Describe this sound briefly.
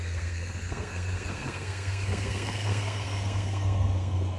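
Heavy diesel earthmoving machinery running steadily, a deep constant engine drone.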